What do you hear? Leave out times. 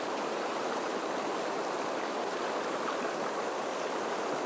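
Fast main-stem river rapids rushing steadily, whitewater churning over a rocky bed.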